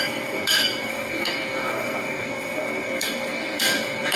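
Metal potato masher pressing boiled potatoes in a glass bowl, its head knocking sharply against the glass about seven times at uneven intervals, with a longer gap in the middle.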